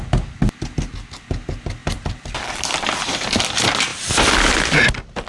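A quick run of knocks and taps against the table, then a large sheet of printed paper being handled, rustling and crinkling for the last few seconds.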